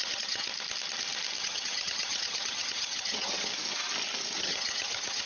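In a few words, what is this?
power hammer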